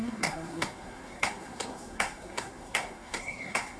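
Sharp clicks or taps repeating irregularly about twice a second, with a faint short whistle-like squeak near the start and again near the end.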